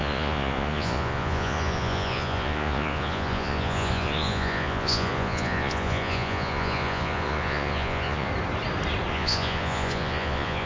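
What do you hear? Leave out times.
Steady outdoor nature ambience: an even rushing noise with birds chirping briefly now and then.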